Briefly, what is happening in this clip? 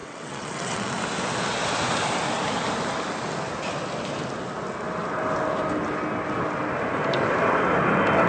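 Boeing 777-300ER airliner on landing approach, its two GE90 turbofans running at low approach power.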